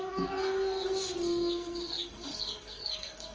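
A bird chirping, a rapid run of short falling high notes about three a second, over a steady low tone that stops about two seconds in.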